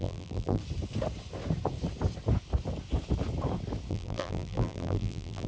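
Wooden picks clicking and scraping against a takoyaki griddle as batter balls are turned, over a steady sizzle of cooking batter. The taps come irregularly, a few sharper knocks standing out.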